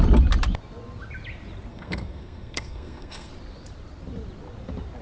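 A low rumble cuts off abruptly just under half a second in. Faint small bird chirps then sound over quiet outdoor background.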